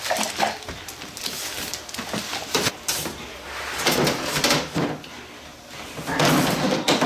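Handling noise from unpacking a toy ride-on roller coaster: scattered knocks of large plastic parts against the cardboard box, then two longer bouts of scraping and rustling about four and six seconds in.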